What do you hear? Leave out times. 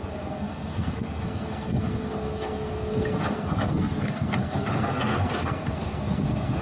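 Large tracked hydraulic excavator's diesel engine running under load as it digs into a dirt face, with sharp metallic clanks and scraping from the bucket.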